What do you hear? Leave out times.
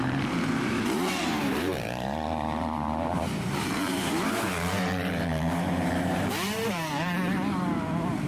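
A pack of motocross bikes racing, many engines revving up and down over one another.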